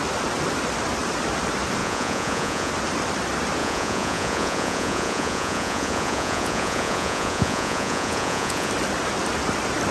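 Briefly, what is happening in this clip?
Shallow rocky stream flowing steadily over stones.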